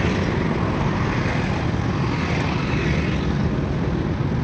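Steady road traffic noise from cars and motorcycles passing on a busy road.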